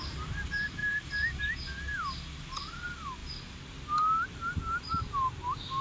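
A run of clear whistled notes, some held level and some sliding up or down, with a few short pauses. Behind them, short high chirps repeat about twice a second for the first half, with one more later.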